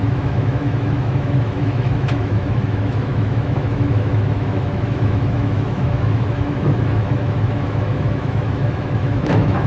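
Laundry machine running close by: a loud, steady low hum and rumble that holds level throughout.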